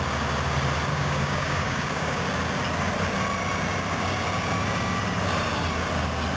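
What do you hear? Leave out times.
Heavy diesel engines of a Caterpillar D10N dozer, repowered with a C27, and a Caterpillar 651B scraper running under load as the dozer push-loads the scraper.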